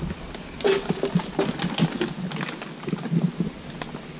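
Plastic bag full of stripped sound-deadening sheets crinkling and rustling as it is set down on a dial bathroom scale, with a few sharper crackles about one and two seconds in, then fading to faint rustles.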